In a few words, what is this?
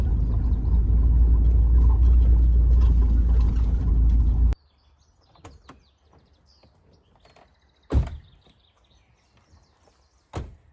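engine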